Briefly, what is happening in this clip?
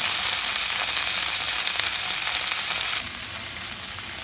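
Broccoli and cauliflower florets sizzling in hot oil in a wok while being stirred with a wooden spatula.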